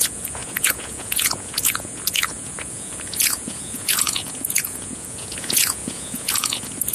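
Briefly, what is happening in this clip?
Close-miked mouth sounds of eating rice with fish curry and fried fish by hand: chewing and crunching.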